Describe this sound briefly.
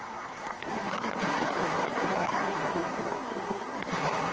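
Aerial fireworks display heard from about a quarter mile off.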